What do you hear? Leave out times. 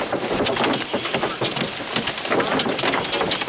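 Hail and heavy rain falling together: a steady hiss of rain packed with many sharp ticks of hailstones striking.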